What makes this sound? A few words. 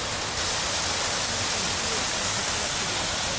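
waterfall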